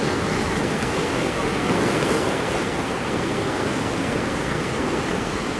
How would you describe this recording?
At the seaside, Sound of the waves, Fighter flying through, Very hot weather, Zoom H2n MS+ XY